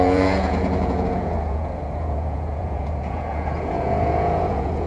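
Motorcycle engines idling with a steady low hum. An engine note falls in pitch over the first second, and another swells and rises slightly about four seconds in.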